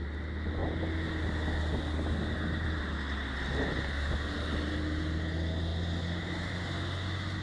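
Road traffic running past on a busy road, mixed with wind rumbling on the microphone; the steady engine drone swells about half a second in and holds.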